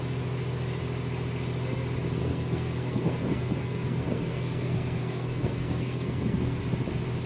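A boat's motor running steadily under way, a low even hum heard from inside the covered launch.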